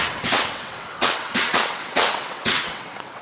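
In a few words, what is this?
fireworks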